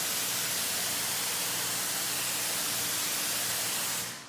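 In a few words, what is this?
pressure washer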